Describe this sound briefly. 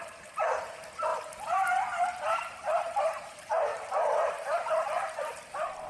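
Several beagles baying on a rabbit's trail: a chorus of repeated, overlapping hound bawls that rise and fall in quick bursts.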